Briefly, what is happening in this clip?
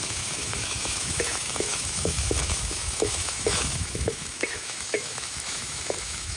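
Food sizzling as it fries in a pan, with many short clicks and taps throughout, typical of stirring.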